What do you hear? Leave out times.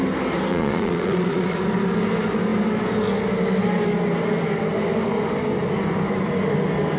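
Several four-cylinder mini stock race cars running together on a dirt oval. Their engines overlap in a continuous loud drone whose pitch rises and falls as the drivers lift and get back on the throttle through the turns.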